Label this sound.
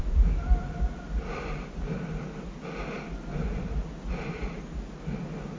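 breathing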